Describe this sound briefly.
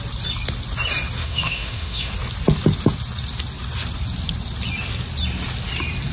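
Soft rustling and scraping of hands working in garden soil and carrot foliage as carrots are pulled from a raised bed, over a steady low rumble.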